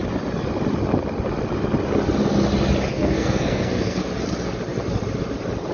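A two-wheeler's engine running steadily while riding, with wind rushing over the microphone.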